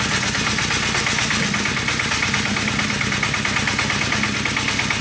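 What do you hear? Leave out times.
An engine running steadily.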